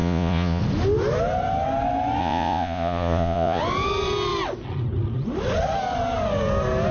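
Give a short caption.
Racing quadcopter's 2205 2450kv brushless motors and propellers whining, the pitch rising and falling with the throttle.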